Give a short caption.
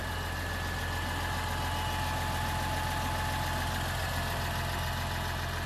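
Diesel engine of a 2013 Massey Ferguson 6465 Dyna-6 tractor idling steadily.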